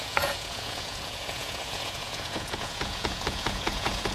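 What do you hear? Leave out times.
Potatoes frying in olive oil in a skillet: a steady sizzle.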